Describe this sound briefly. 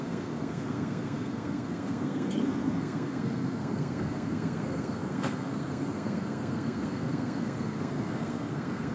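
Inside a SEPTA Kawasaki light-rail trolley car standing at an underground station: a steady hum from the car's ventilation and equipment, with a few short high beeps and several sharp clicks.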